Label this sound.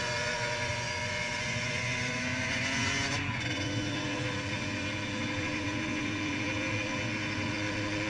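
motorcycle engine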